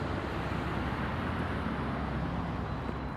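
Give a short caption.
Road traffic passing on a city street.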